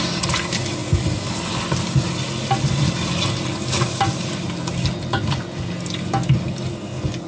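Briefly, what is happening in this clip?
A plastic spoon stirring diced chicken breast in a little water in a stainless steel pot, with irregular knocks and scrapes of the spoon against the pot's sides and base.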